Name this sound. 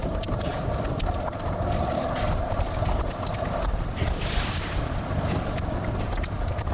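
wind noise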